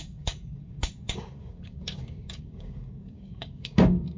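Irregular sharp clicks and knocks from hand tools and parts being handled on an engine during cylinder head work, about a dozen in all, with the loudest knock about four seconds in.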